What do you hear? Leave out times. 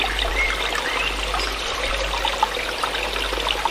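Steady, even sound of running water, like a trickling stream, with no breaks.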